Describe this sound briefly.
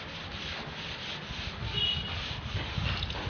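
A chalkboard being wiped clean.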